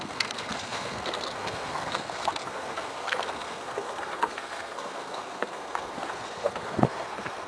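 Sea water hissing and lapping along a small sailing dinghy's hull as it moves, with scattered small splashes and ticks.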